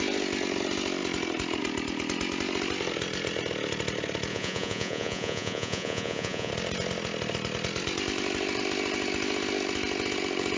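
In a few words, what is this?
chainsaw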